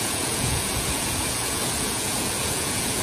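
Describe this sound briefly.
Waterfall: a steady, unbroken rush of water pouring down a rock face.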